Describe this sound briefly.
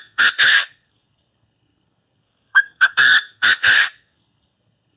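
Chinese francolin calling: two loud, harsh phrases of about five notes each.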